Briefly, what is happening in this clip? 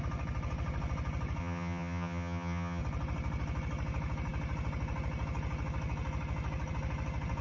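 DH150 portable water well drilling rig running steadily with its engine under load, turning the first drill pipe forward as it drills down. The engine has an even, fast firing pulse that holds throughout without revving up or down.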